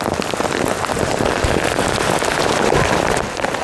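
Rain falling, with many drops striking a hard surface close by in quick irregular clicks.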